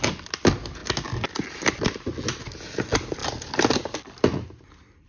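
Scissors cutting through a stiff plastic bubble pack: a quick, irregular run of sharp snips, clicks and crackles of the hard plastic. It tails off about four seconds in.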